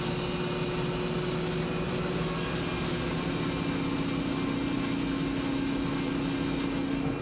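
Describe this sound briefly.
Circular sawmill running with a steady machine hum.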